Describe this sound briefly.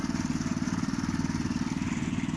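Veles walk-behind tractor's single-cylinder engine running steadily under way, with a rapid, even beat.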